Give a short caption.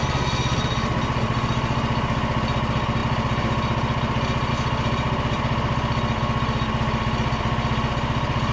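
Frontier OS27 portable bandsaw mill running steadily, its small engine held at speed while the band blade cuts lengthwise through an ash log.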